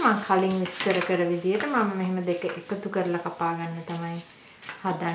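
A woman speaking for about five seconds, with a short hiss at the very start, then a brief pause.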